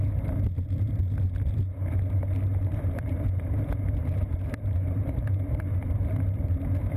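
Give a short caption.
Steady, loud rumble of a bicycle rolling along a wet paved path, picked up through a seat-post-mounted GoPro Hero 2: road vibration and tyre noise, with a steady low hum underneath.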